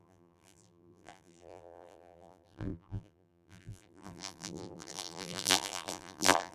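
Crinkling and tearing of a trading card pack's plastic foil wrapper being ripped open, loudest for about three seconds past the middle, after a few light taps and knocks of cards being handled.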